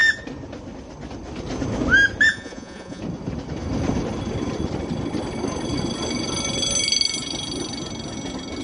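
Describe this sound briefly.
The whistle of 1916 Decauville steam locomotive No. 1652 sounds for a road crossing ahead.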